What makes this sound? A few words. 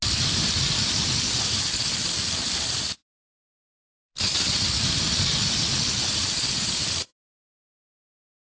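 spray can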